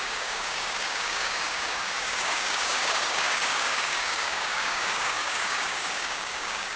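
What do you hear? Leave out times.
Sea surf washing against a rocky shore.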